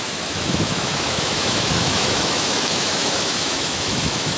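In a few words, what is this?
ocean waves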